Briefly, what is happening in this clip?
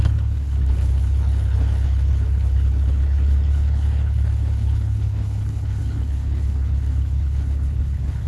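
Steady low rumble of a car on the move.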